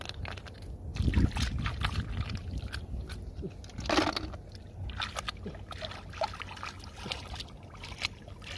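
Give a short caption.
Shallow muddy water sloshing and splashing as hands scoop snails off the bottom, with water dripping and trickling from the lifted handfuls; irregular splashes.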